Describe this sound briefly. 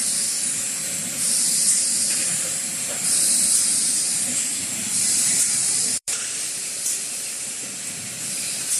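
A 3-in-1 bottle rinsing, filling and capping machine running.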